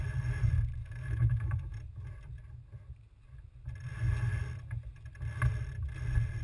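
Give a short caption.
Wind buffeting the microphone of a camera mounted on a small sailing keelboat under way, a constant low rumble.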